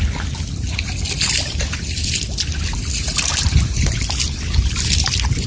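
Small fish splashing and flicking in shallow water pooled in a river drag net: many quick little splashes over a steady low rumble.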